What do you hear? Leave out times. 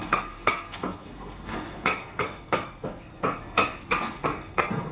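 A metal kitchen utensil strikes cookware again and again.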